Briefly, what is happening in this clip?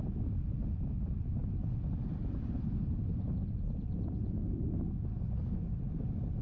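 Airflow from a tandem paraglider in flight buffeting an action camera's microphone: a loud, steady, low rumble of wind noise.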